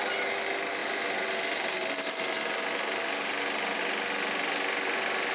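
High, short chittering calls from the small flyers circling overhead, which are taken for bats, with a brief burst about one and a half seconds in. A steady machine-like hum runs underneath.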